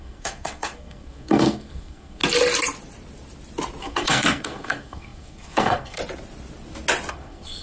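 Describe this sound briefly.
Battery-powered toy hand mixer whirring in a bowl of liquid.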